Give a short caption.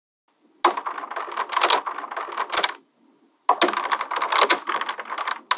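Small magnetic balls snapping together.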